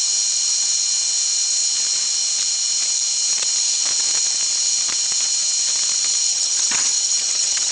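Steady hiss with a faint high whine. A few faint taps and rustles come through about midway, as hops and plastic cups are handled on the scale.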